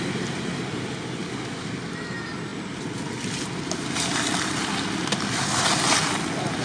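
Steady outdoor background noise with no clear source, and a few faint crackles in the second half.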